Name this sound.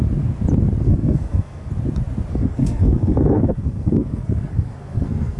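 wind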